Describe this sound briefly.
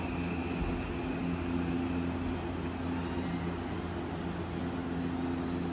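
Odakyu Romancecar train standing at the platform with its onboard equipment running in a steady low hum.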